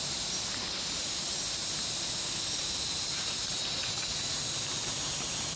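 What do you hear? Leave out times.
Steady high-pitched insect chorus with scattered faint clicks and rustles.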